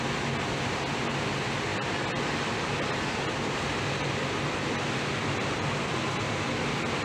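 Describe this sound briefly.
Steady rushing air-conditioning noise with a faint low hum in a stationary KL Monorail car, its doors open at the platform.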